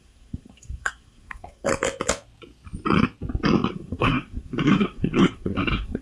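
A bite into a large deep-fried rice cracker (senbei) about one and a half seconds in, with sharp crunches. Crunchy chewing follows at about two chews a second.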